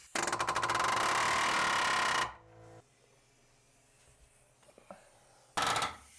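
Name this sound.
palm nailer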